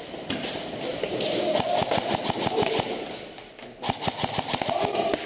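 Airsoft M4 replica firing rapid strings of shots, about eight to ten sharp cracks a second. It fires in two spells, one from about two seconds in and another starting abruptly at about four seconds.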